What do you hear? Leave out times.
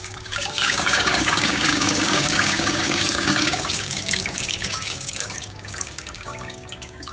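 Kitchen tap running into a steel bowl while a hand swishes and rubs shelled mole crabs in the water to wash them.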